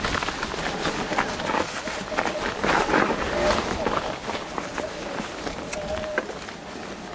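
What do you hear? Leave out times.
Mountain bike rolling over a dirt trail thick with dry fallen leaves: continuous tyre noise through the leaf litter with the clicks and rattles of the bike over bumps, louder in stretches.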